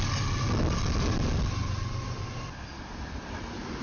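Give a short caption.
A train passing close by: a steady low locomotive rumble under the rolling noise of wheels on rail.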